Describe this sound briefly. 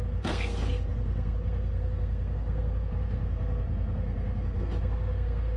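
2020 Polaris RZR Pro XP engine idling steadily while it warms up before an oil change.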